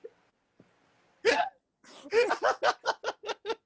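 A man laughing hard: a loud burst of laughter about one and a half seconds in, then a fast run of 'ha' pulses, about six a second.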